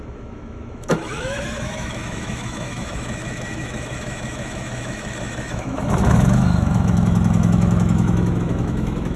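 A propane-fuelled portable inverter generator started on its electric start: a sharp click about a second in, then the engine catches and runs up to speed with a rising whine. It then runs steadily and grows louder about six seconds in.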